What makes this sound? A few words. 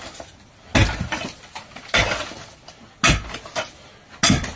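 knocking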